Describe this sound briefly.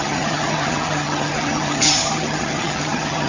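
A steady mechanical hum with several held low tones fills the room.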